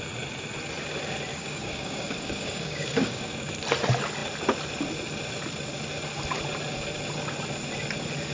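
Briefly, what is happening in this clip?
Amazon rainforest ambience: a steady high-pitched drone over a soft even hiss.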